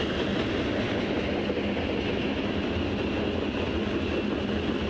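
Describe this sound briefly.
Freight train cars rolling past, a steady, unbroken noise of wheels on the rails.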